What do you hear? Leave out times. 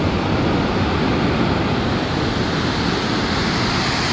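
Steady rush of falling water from Horsetail Falls on Pyramid Creek.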